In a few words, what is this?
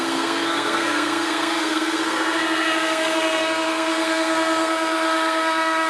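router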